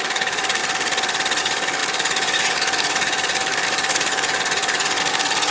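Film projector running: a steady, rapid mechanical clatter with a constant whine.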